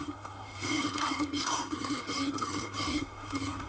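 A long hand tool scraping and clinking against metal parts inside a scooter's floorboard opening, in several short strokes.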